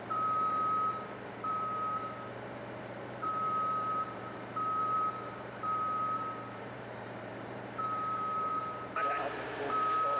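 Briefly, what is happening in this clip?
Steady outdoor background noise.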